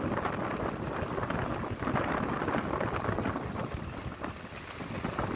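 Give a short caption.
Surf breaking and washing up a sandy beach in strong wind: a continuous loud rush that swells and ebbs with each wave, with wind buffeting the microphone.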